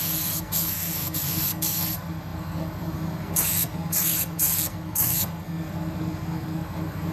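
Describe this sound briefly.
Gravity-feed air spray gun hissing in a series of short bursts as the trigger is pulled and released, spraying paint onto a car body panel.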